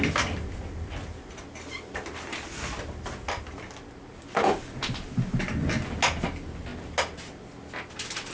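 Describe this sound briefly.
A sealed UFC Chrome Delight trading-card box being opened by hand: intermittent crinkling and tearing of its wrapping and cardboard.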